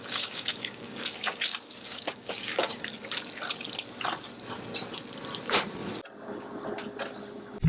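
Hands squishing and kneading wet, gloppy dough mixed with blended cauliflower in a metal bowl: irregular wet squelches and slaps. Near the end a loud, low sound starts suddenly, glides briefly up in pitch, then fades.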